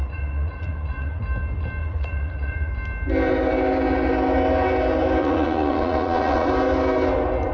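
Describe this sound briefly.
Air horn of CSX's Chessie heritage locomotive 1973, leading a freight train toward a grade crossing, blowing the crossing signal: long, long, short, long. A quick string of short toots follows.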